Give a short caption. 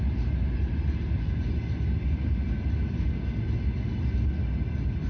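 Heavy iron ore pellet train's open gondola wagons rolling past close by: a steady low rumble of steel wheels on rail, with faint high steady tones from the wheels above it.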